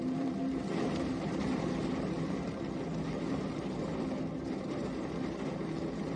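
Steady rain falling, with a low rumble underneath and faint sustained low tones; the rain swells a little about a second in.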